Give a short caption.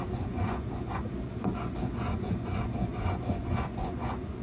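A scratch-off lottery ticket being scratched with the edge of a large coin-like token: a continuous run of quick rasping strokes over the ticket's coating.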